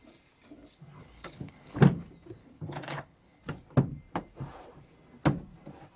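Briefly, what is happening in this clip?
Toyota Prius carpeted side trim panel being worked loose from its plastic clips by hand: irregular clicks, knocks and scraping of plastic trim.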